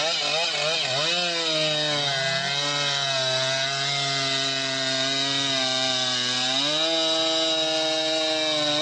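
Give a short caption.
Stihl MS 881 two-stroke chainsaw revving up and cutting through a teak log, its engine pitch sagging and recovering as the chain bites into the wood.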